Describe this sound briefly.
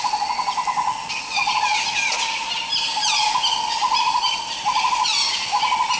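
Wild birds calling: many quick calls sweeping downward in pitch, repeated throughout.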